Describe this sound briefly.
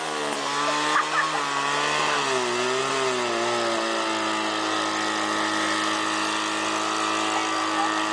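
Portable fire pump's engine running hard.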